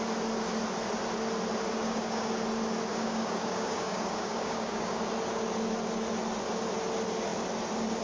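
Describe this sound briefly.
TECO corn dryer running, its burner and large blower fan giving a steady rushing noise over a steady low hum.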